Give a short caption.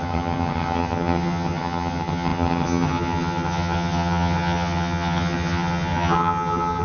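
FDNY fire apparatus, a pumper and a tower ladder truck, pulling out with diesel engines running.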